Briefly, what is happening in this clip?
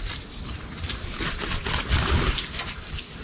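Backyard chickens (Black Sexlink, Australorp and Cuckoo Marans hens with a Silver Spangled Hamburg rooster) clucking softly and pecking at grass.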